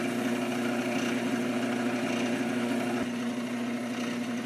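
Wood lathe running at its slowest speed with a steady hum, while abrasive paper rubs against the spinning African blackwood handle with a soft sanding hiss. About three seconds in, part of the hum drops out and the sound gets slightly quieter.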